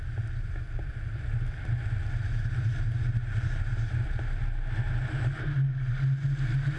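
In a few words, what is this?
skiing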